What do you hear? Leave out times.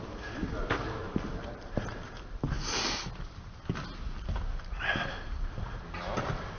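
Footsteps scuffing and crunching over a debris-strewn floor, irregular knocks and scrapes among handling noise from a camera carried on the move. Faint voices sit underneath.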